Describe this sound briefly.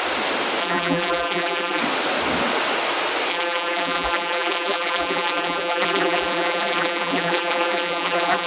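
Heavy tropical rain pouring steadily on garden plants and wet paving: a dense, even hiss of drops with no let-up or thunder.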